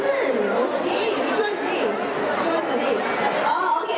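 Chatter of many voices talking at once, with no single voice standing out, in a large indoor public space.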